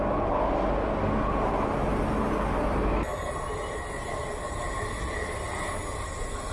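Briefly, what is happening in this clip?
Marmaray electric commuter train running into the station: the low rumble of wheels on rail builds as it nears, and the wheels give a long squeal that falls slightly in pitch as it slows alongside the platform.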